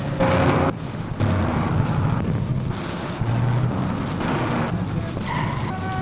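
Busy city-street traffic noise: car and truck engines and tyres, cut together in abrupt jumps. A car horn honks a few short times about five and a half seconds in.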